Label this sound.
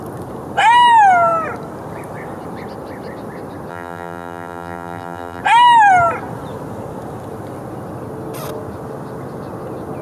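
jackal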